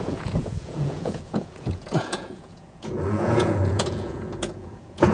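A few light knocks and clicks as the driver settles in, then the 1965 Mini Cooper S's A-series four-cylinder engine is cranked on the starter for about two seconds and catches about five seconds in, running loudly from a cold start.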